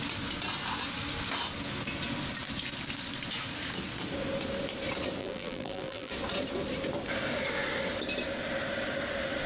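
Egg fried rice sizzling in a hot wok while a metal ladle stirs and tosses it, with repeated clicks and scrapes of metal on the wok. A steady hum joins about four seconds in.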